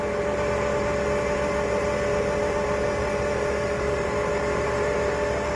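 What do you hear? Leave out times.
Hydraulic earth auger boring into sandy soil, with the steady running of the engine and hydraulics driving it, a constant hum with a few held tones.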